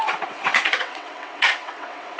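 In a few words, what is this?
food processor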